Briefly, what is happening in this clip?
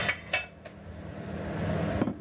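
Food sizzling in hot fat, with sharp clinks of metal tongs against pans and a steady low hum.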